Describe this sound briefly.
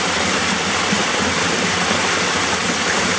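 Small waterfall of a mountain creek cascading down a rock gully and splashing into a pool.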